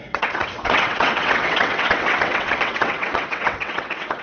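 Audience applauding, swelling within the first second and slowly fading toward the end.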